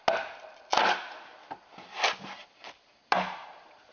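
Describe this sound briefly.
Repeated chopping blows into wood, likely with an axe or machete. A few scattered strikes come first.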